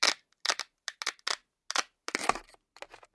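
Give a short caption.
Velcro (hook-and-loop) fasteners ripping apart in repeated crackly bursts as wooden toy fruits and vegetables are sliced apart with a toy knife. A few louder rips stand out among the softer crackling.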